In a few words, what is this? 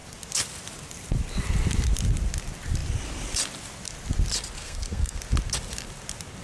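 fire steel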